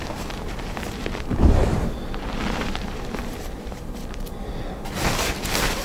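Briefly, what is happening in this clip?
Handfuls of crumbled, powdery gym chalk being scooped up and dropped back onto a chalk pile: soft crumbling and pattering of the powder.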